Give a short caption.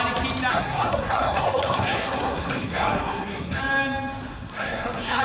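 Horse's hoofbeats on the soft dirt footing of an indoor riding arena as it canters a jump course.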